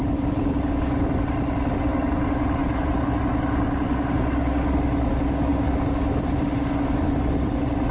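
Crab fishing boat's engine running steadily, a constant hum with one strong steady tone over a low rumble.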